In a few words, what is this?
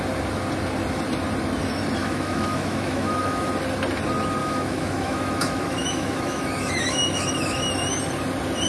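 excavator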